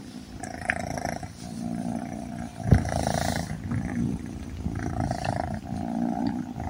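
Domestic cat purring faintly, in a steady rise and fall of about one breath a second, while being stroked. A single short knock comes about two and a half seconds in.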